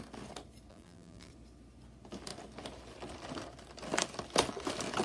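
Foil-covered cardboard box being torn and pried open with a metal utensil: scattered crackles, scrapes and sharp clicks, quieter for a moment about a second in, then busier again toward the end.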